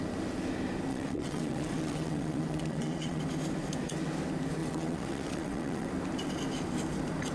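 A kitchen knife trimming a thin raw carrot slice, with faint crisp clicks and scrapes as the blade cuts the petal edges, over a steady low hum. One soft thump comes about one and a half seconds in.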